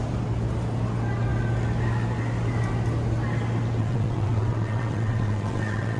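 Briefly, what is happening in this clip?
Kintetsu 22600 series Ace electric train standing at a platform, its onboard equipment giving a steady low hum.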